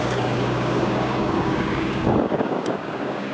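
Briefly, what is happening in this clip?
A road vehicle passing the crossing, with engine and tyre noise swelling and fading, and wind on the microphone.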